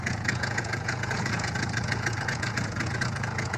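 Boat engine idling steadily: a constant low hum with a fast, even chugging.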